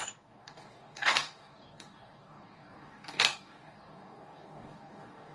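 Bolt of a Ruger American .300 Win Mag bolt-action rifle being worked between shots: three sharp metallic clacks, one at the start, one about a second in and one about three and a half seconds in, the first with a brief high ring.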